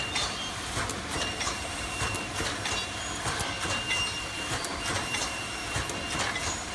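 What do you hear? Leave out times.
Automatic welded wire mesh machine running, its resistance-welding beam working in a rapid, continuous train of clicks and knocks as the mesh is welded and fed forward.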